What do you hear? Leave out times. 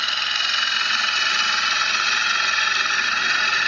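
Turning gouge taking a facing cut across a wooden disc spinning on a wood lathe, flattening its face: a steady hiss of shavings being cut over a low hum from the lathe.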